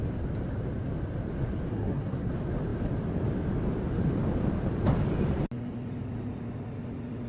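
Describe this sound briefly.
Vehicle running noise, a steady low rumble.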